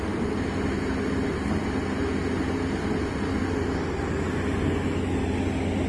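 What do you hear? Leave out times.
Diesel engine and hydraulics of an Italian IMT rotary piling rig running steadily, with a constant low hum and a steady mid-pitched drone.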